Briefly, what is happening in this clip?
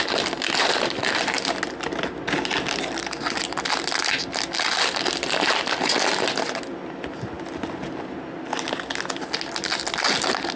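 Foil trading-card pack wrappers being torn open and crinkled by hand, in bursts of crackling with short pauses between them.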